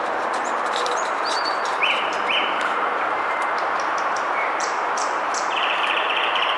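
Wild birds calling in a wood: scattered short chirps and whistles, with a fast trill about five and a half seconds in, over a steady hiss.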